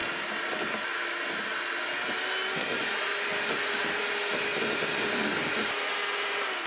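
Electric hand mixer running steadily at a fixed pitch, its beaters whisking egg, sugar and oil batter in a plastic bowl. Near the end it is switched off and the motor winds down, falling in pitch.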